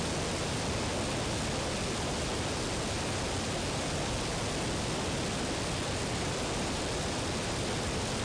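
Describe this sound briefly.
Steady, loud rush of wind and engine noise from an Aeronca Chief light aircraft in cruise flight, picked up by an action camera mounted on the outside of the fuselage, so airflow over the microphone swamps any clear engine note.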